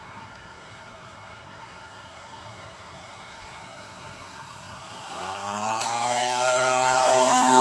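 Gasoline engine and propeller of a giant-scale RC Piper J-3 Cub model airplane, faint at first, then from about five seconds in growing loud and rising in pitch as the plane comes in low and passes overhead.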